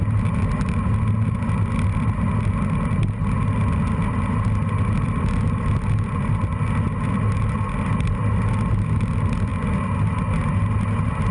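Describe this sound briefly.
Steady low rumble of wind buffeting a bicycle-mounted camera's microphone, mixed with tyre and road noise from road bikes rolling along in a race bunch.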